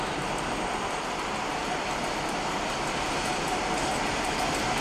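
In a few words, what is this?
diesel locomotive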